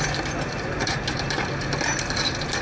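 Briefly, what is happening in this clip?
Flatbed tow truck's engine running with a steady low hum, over irregular clinks and crunches of handled crash debris.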